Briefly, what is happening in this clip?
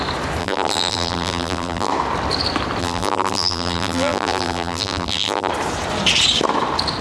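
Tennis rally on a hard court.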